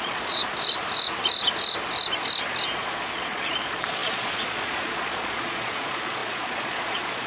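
A series of about eight short, high chirps, about three a second, swelling and then fading over a couple of seconds, from a small animal such as a chirping insect, over faint outdoor background hiss.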